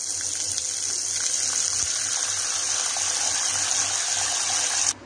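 Water pouring steadily into a bowl of rice and urad dal to wash the grains, stopping suddenly about four and a half seconds in.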